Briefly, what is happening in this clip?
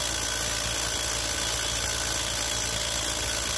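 Cordless impact driver hammering steadily on the 5/8 bolt of a riding mower's engine pulley.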